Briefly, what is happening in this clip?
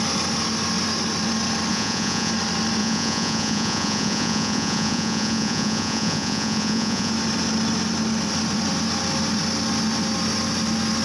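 80x100 horizontal directional drill rig running steadily: engine and hydraulic drive with a constant hum and a steady high hiss while the drill pipe turns under a water spray, with a couple of faint clicks.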